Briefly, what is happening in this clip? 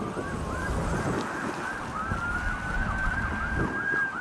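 2012 Pierce Velocity fire engine's siren sounding as the truck approaches, getting steadily louder: slow rising-and-falling wails alternating with fast yelps.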